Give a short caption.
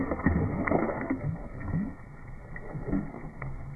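A released bass splashing and thrashing in shallow water.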